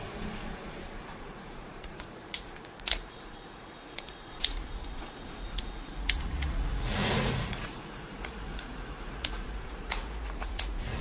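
Scattered sharp plastic clicks and snaps as the clips of a Samsung Galaxy S4's plastic frame are prised apart by fingernail, with two longer rustles of handling, over a low steady hum.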